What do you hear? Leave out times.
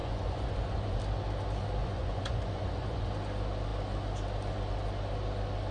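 Steady low hum.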